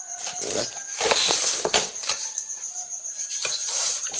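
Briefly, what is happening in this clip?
A cricket chirps steadily in a high, pulsing tone. Chickens call in the background.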